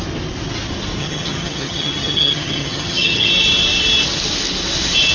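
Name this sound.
street traffic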